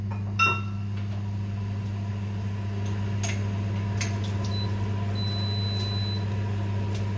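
Steady electrical hum of an induction cooktop heating a steel pot of simmering congee. A single metallic clink about half a second in, followed by a few faint ticks.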